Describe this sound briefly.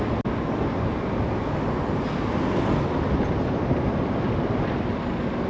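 Car driving along a road: steady tyre and wind noise with a low hum that drifts slowly in pitch.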